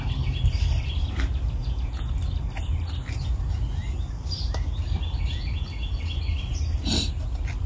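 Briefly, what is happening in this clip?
Small birds chirping over a steady low rumble, with scattered clicks and rustles of plastic jugs and potting soil being handled.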